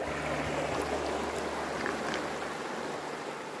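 Mountain stream running, a steady rush of water with no let-up.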